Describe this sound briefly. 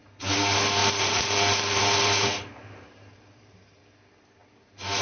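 Stick arc welder laying short welds on steel angle-iron brackets.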